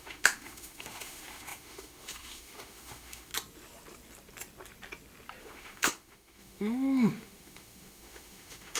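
Close-up chewing of crunchy fried chicken and fries, with scattered small wet clicks and crunches. About three quarters of the way through comes a short hummed "mm" of enjoyment, the loudest sound here.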